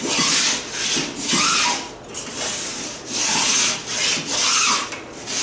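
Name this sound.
hand plane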